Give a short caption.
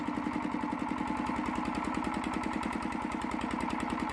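Portable drum concrete mixer's small engine running steadily, with the drum turning a load of gravel and wet cement.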